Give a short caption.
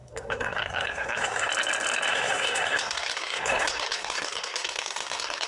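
Glass marbles rolling down a wooden serpentine marble-run track and clattering into a pile of other glass marbles.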